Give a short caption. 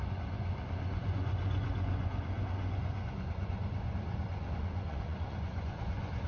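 Mahindra combine harvester's diesel engine running steadily with a low, even drone as the machine moves into the standing wheat.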